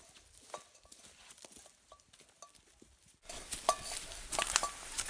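Footsteps crunching on dry pine needles and twigs, with light metallic clinks from gear hanging on a backpack. The sound gets suddenly louder and closer about three and a half seconds in.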